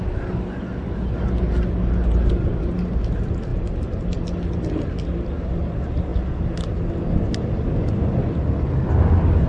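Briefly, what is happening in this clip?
Steady low engine drone with wind noise on the microphone, and a few small clicks and taps.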